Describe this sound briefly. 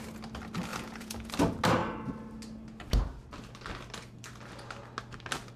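Refrigerator door opened and things handled inside: rustling, knocking and the crinkle of a frozen plastic bag being pulled out.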